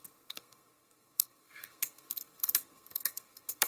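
Computer keyboard keys clicking in an uneven run of separate keystrokes as text is typed and then deleted with repeated backspace presses.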